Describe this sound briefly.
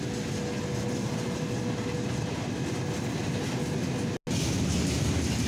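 Freight train wagons rolling past at close range, their wheels clattering over the rail joints.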